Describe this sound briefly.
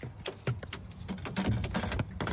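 A hammerhead shark flopping on a boat deck: rapid, irregular slaps and knocks of its body and tail against the deck.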